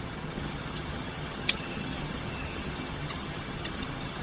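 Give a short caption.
Sharp clicks and snaps of a folding knife cutting into a thin green plant stem.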